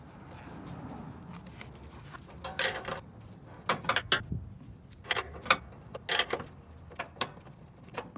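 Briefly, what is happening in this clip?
Irregular metal clicks and clinks of a combination wrench being repositioned and turned on a 9/16-inch hex bolt in a snowblower's steel frame, loosening the bolt.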